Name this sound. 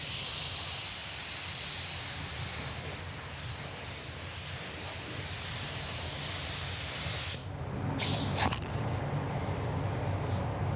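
spray gun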